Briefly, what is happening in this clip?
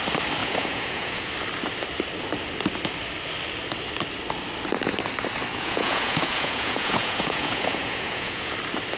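Granular lawn fertilizer (Scotts Turf Builder UltraFeed) pouring from its bag into a broadcast spreader's plastic hopper: a steady hiss of granules pattering.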